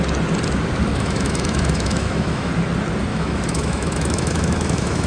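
Steady low rumble of city street traffic.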